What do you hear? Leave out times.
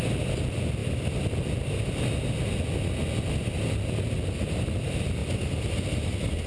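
Motorcycle engine running at road speed with steady wind rush.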